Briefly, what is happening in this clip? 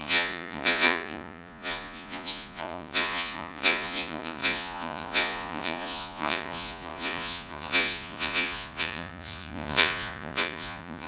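Hand ratchet wrench clicking in short, uneven runs with sharp metallic clinks as a bolt is tightened on the snow blower's steel frame.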